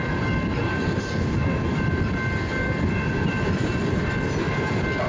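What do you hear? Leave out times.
Coal train cars rolling steadily past on a curve, with a continuous high-pitched squeal of wheel flanges against the curved rail over the rolling noise.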